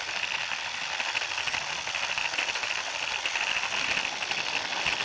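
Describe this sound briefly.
Toy train carrying an onboard camera, rattling and clattering steadily as its wheels run along plastic toy track.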